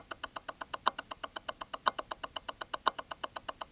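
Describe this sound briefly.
Grand Seiko T0 Constant-force Tourbillon movement ticking at 28,800 vibrations an hour, a fast, even run of ticks.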